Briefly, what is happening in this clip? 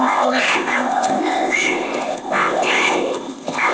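Many children talking and calling out over one another in lively group chatter.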